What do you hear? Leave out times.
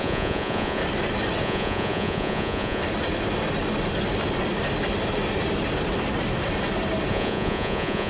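Coal train's loaded or empty open-top hopper cars rolling past close by: a steady, even rumble of steel wheels on rail, with the wheels clacking over the rail joints.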